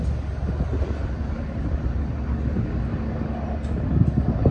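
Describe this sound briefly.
A steady low engine rumble.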